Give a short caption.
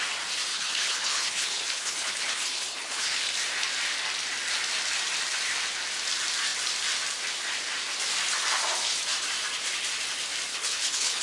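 Garden hose spraying water onto a dog's coat and the wet pavement.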